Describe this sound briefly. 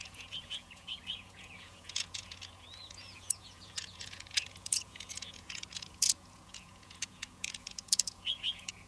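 Close-up hand handling of a giant freshwater mussel as pearls are picked out of its flesh: scattered sharp clicks and ticks.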